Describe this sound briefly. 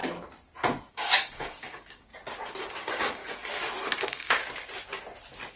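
Cardboard parts box and packaging being handled and opened.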